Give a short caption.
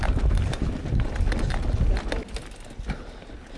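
Mountain bike ridden over a rocky trail: rumble of air buffeting the camera microphone, with tyres and bike frame rattling and knocking over rock.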